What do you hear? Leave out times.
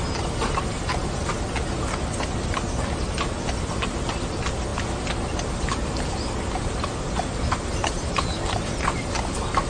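Horse hooves clip-clopping at a steady walking rhythm over an even hiss of rain.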